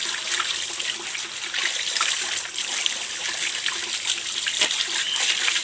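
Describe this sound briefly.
Water trickling steadily from the open end of a PVC pipe, with irregular splashing as cloth baby diapers are hand-rinsed under it and sloshed in a bucket.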